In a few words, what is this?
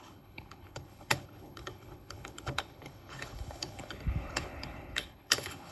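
screwdriver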